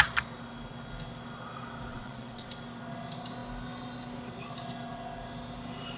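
Computer mouse button clicks: two sharper clicks just after the start, then quieter quick double clicks three times through the middle, over a steady low hum.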